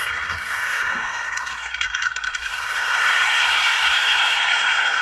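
Simulated engine sound from the Orlandoo D4L sound module, played through the micro RC truck's tiny speaker: a thin, rattling engine note with a fast pulse. It grows louder and steadier about three seconds in.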